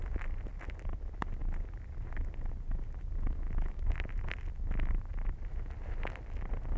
La Riche, France - The Loire river
A strange recording made into the Loire river. A contact microphone is buried into the river sand. It's the astonishing sound of small animals digging into the ground.